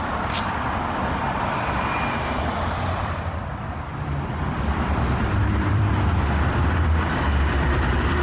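Steady hiss of road traffic, then from about halfway a wheel loader's diesel engine running with a low rumble that grows louder about five and a half seconds in.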